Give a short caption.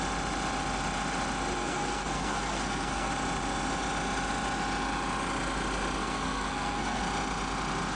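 Stadler GTW diesel light-rail train arriving.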